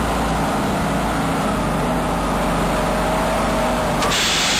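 Engine of an airsoft tank vehicle running steadily under a loud rumble on the gun-mounted camera. About four seconds in, a loud hiss starts and continues.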